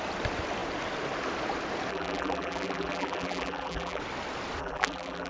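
Steady rush of river water tumbling over rocks below a bridge spillway, with a few faint knocks.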